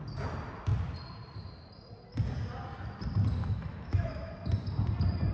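A basketball dribbled and bouncing on a hall floor during a game, a run of low thuds that gets busier about two seconds in, with short high squeaks of shoes on the court and players' voices, all echoing in the large hall.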